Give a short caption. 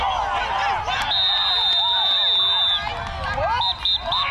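Players and spectators shouting over one another.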